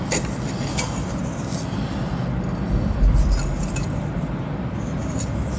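Plastic model kit sprues clicking and rattling lightly as they are handled and moved, with a dull thump about two and a half seconds in, over a steady low hum.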